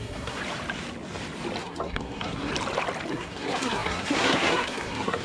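River water sloshing and swirling around a wading angler's legs, getting louder toward the end.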